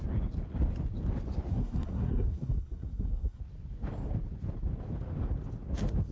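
Wind buffeting the microphone, a rough low rumble throughout, with two sharp knocks near the end, the second the loudest.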